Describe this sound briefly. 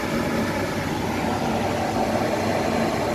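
Steady aircraft cockpit noise in flight: engines and rushing air.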